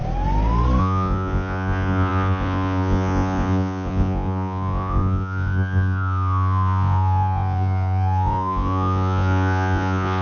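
Police siren on a motorcycle in slow wail mode, rising for about two seconds and falling for about two, over and over. The motorcycle's engine runs underneath, its note rising and falling about half a second in and again near the end.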